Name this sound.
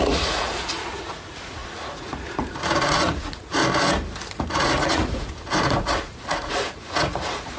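knife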